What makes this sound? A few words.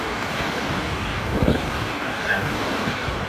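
train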